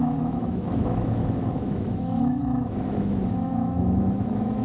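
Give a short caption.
Quadcopter's electric motors and propellers running, heard close up from a camera on its frame.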